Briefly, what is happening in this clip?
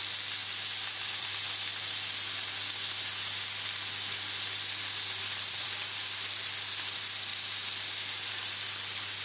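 Thin beef steaks searing in a very hot frying pan: a loud, steady sizzle that keeps up without a break.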